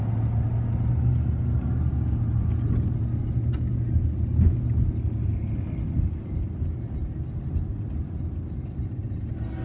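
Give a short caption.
Low engine and road rumble inside a moving car.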